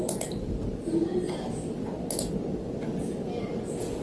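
Two quick double clicks of a computer mouse, one near the start and one about two seconds later, over quiet room tone.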